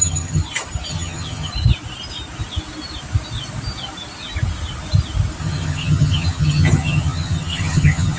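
Small birds chirping over and over in short, quick, high calls, with irregular low gusts of wind buffeting the microphone.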